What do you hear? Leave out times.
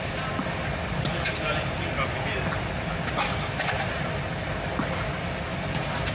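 A tennis ball being struck by rackets and bouncing on a hard court in a rally.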